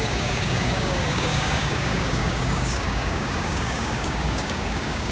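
Road traffic on a city boulevard: cars driving past at low speed, a steady low engine rumble with tyre noise.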